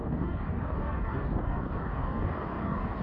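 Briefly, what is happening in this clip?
InterCity passenger train hauled by a Siemens ES 64 P HellasSprinter electric locomotive passing at speed.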